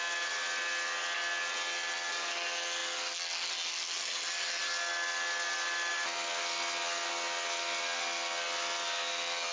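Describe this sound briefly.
Woodworking planers in use.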